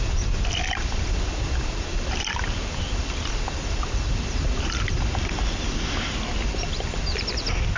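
Steady low wind rumble on the microphone, with a few short, separate animal calls scattered through and a quick high trill near the end.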